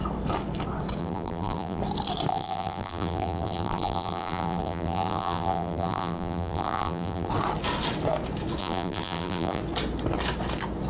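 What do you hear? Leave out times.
Crisp tortilla chips (nachos) being bitten and chewed: a run of sharp crunches and crackles.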